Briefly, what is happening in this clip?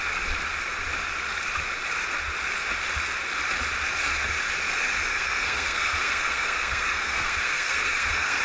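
Whitewater rapids rushing steadily around a canoe running a river at high water, a constant hiss of churning water with irregular low thumps and a few brief louder splashes.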